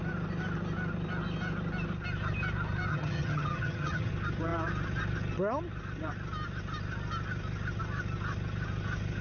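Many short bird calls chattering continuously over a low, steady drone. A man's voice rises in pitch a little past halfway, asking "Brown?".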